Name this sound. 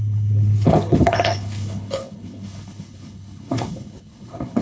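hammer and vise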